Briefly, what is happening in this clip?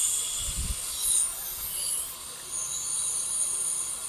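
R11 flushing solvent hissing as it is fed from its cylinder through a charging hose into an air conditioner's refrigerant line, to flush out the black debris of a burnt-out compressor.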